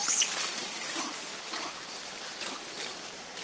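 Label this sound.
animal call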